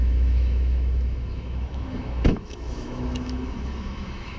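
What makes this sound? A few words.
car door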